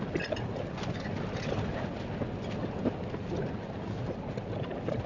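Airport terminal background noise: a steady rumbling murmur with scattered clicks and knocks.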